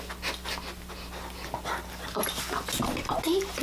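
Small dachshund panting close to the microphone, in quick breaths that get louder in the second half.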